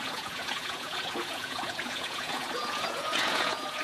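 Water running or trickling, a steady hiss. In the second half a thin steady high tone sounds alongside it.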